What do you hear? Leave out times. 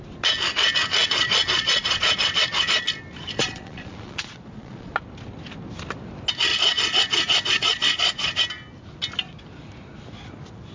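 Hand saw cutting through dry, dead branches on a log, in several bouts of quick back-and-forth strokes with short pauses between cuts. A couple of sharp knocks of wood fall in the pauses.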